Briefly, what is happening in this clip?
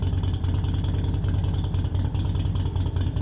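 Harley-Davidson Sportster Iron 883's V-twin idling steadily through a Cobra Speedster Short exhaust, its idle lowered to 800 rpm by a Vance & Hines Fuelpak FP3 tune.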